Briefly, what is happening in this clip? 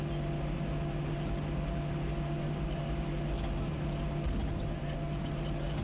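Steady cabin noise of an Airbus A321 taxiing, heard inside the cabin: the engines' idle hum with a few constant low tones over a broad rush of air.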